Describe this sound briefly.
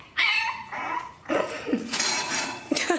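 French bulldog puppy whining and yipping over and over in high cries that waver up and down.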